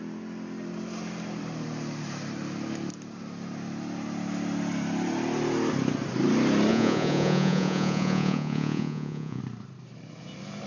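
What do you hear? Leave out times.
A LuAZ off-road jeep's engine running under load as it pulls through deep mud.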